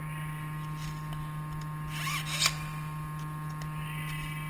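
Steady electrical hum with a low, even pitch. About halfway through, a brief faint pitched sound is followed by a single sharp click.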